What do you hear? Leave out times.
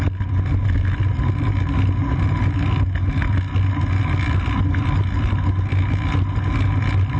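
Steady loud low rumble of wind buffeting and road vibration, picked up by a GoPro Hero 2 in its housing on a moving bicycle's seat post.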